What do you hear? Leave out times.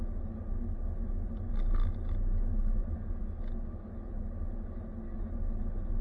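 Steady low rumble of a car's road and engine noise, picked up inside the cab by a dashboard camera while driving.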